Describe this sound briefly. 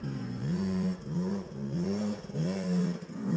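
A Beta two-stroke enduro motorcycle is ridden on a trail, its engine revving up and down with the throttle.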